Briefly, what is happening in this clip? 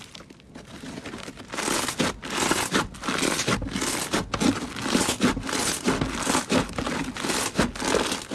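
Hands squeezing and stretching crunchy foam-bead slime (floam).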